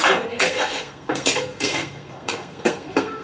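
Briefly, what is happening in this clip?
A flat metal spatula scraping and knocking against a metal kadai as chicken is stirred in thick curry masala, a dozen or so irregular strokes. This is the bhuna (kasha) stage, frying the chicken down in the masala.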